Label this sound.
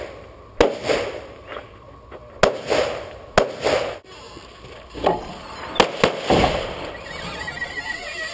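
pistol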